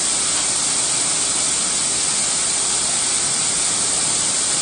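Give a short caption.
Raw ground beef sizzling steadily in a hot nonstick skillet, an even frying hiss that holds at one level throughout.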